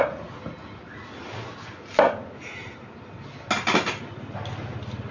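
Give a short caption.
Kitchen food-prep clatter: utensils knocking against a stainless steel bowl and a wooden chopping block, a few single knocks spread out.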